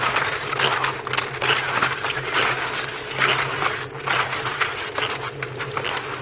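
Touring skis and poles crunching in a steady stride on cold, dry snow, about two strides a second, growing slightly fainter as the skier moves away.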